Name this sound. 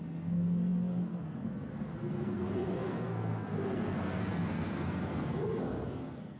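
car engine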